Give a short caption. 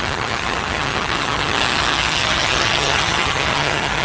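City traffic noise.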